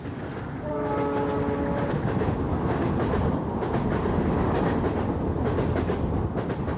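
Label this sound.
train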